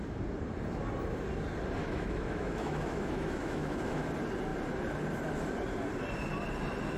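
Subway train running through a station, a loud steady rumble of wheels on rail. A high steady wheel squeal comes in near the end.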